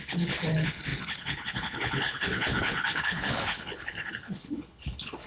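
A dog panting, faint and steady.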